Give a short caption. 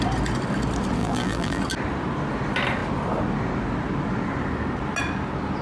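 Metal wire whisk clinking against a ceramic bowl while whisking a thin batter, a few sharp, spaced-out clinks.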